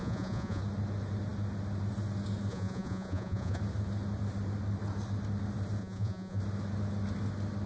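Steady low hum with an even background hiss, unchanging throughout, with a faint click about three and a half seconds in.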